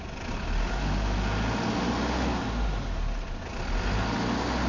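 Truck engine revving as the accelerator pedal is pressed and released, the engine note rising and falling back several times.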